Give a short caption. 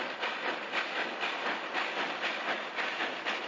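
Steam locomotive working hard up a grade, its exhaust beating in a quick, even rhythm of chuffs with steam hiss.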